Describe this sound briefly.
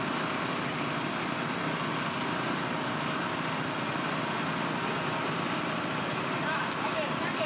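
Steady din of a busy street-food stall.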